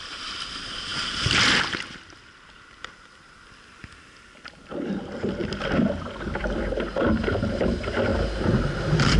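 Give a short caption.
Seawater splashing and churning over a waterproof action camera in breaking surf, with wind buffeting the microphone.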